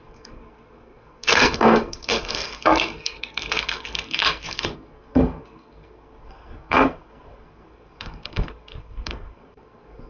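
AA batteries clicking and clattering as they are handled and fitted into the magnifier lamp's battery holder: a quick run of small clicks and knocks, then a few single clicks.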